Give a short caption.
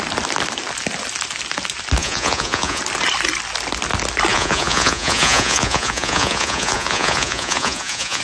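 Steady rain falling, an even patter with sharp single drop ticks scattered through it.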